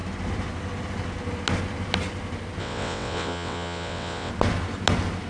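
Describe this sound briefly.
About six sharp clicks or knocks over a steady low hum.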